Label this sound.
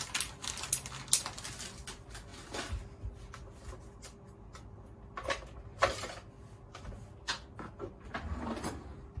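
kitchen utensils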